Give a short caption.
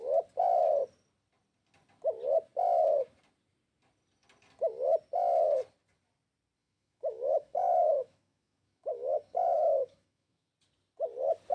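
Spotted dove (tekukur) cooing in full breeding voice.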